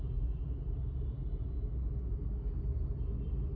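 Steady low rumble inside a Maruti Suzuki Brezza's cabin, with a few faint ticks.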